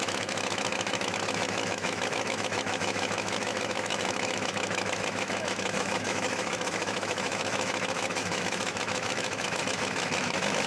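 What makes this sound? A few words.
dragster engine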